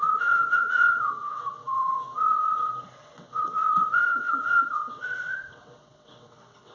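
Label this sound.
whistling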